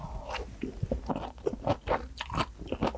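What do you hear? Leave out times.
Close-miked chewing and biting of a mouthful of malatang, wet mouth clicks and soft crunches coming quickly and unevenly.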